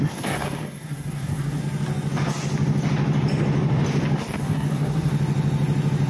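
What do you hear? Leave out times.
PET stretch blow moulding machine running: a steady machine hum.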